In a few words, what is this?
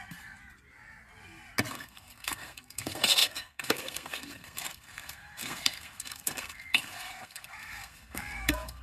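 ladle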